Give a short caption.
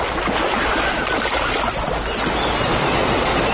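Sea waves breaking and washing up a beach.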